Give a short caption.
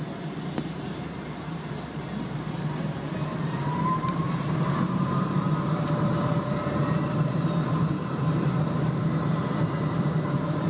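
Boeing 777 turbofan engines spooling up to takeoff power, heard inside the cabin.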